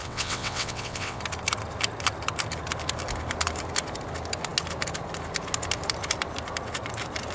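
Ratchet wrench with a 10 mm socket clicking in quick, uneven runs as the screws of the ignition coils' grounding wire are backed out.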